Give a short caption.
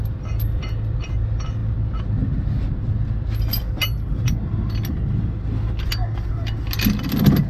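Steel rigging chain clinking and rattling as it is handled.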